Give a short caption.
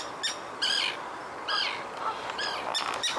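Common terns giving harsh alarm calls as they dive-bomb an intruder to drive him off. The calls are short and sharp, repeated throughout.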